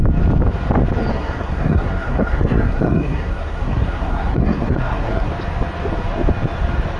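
Gusty wind buffeting the microphone, with a faint, steady, horn-like tone in the background.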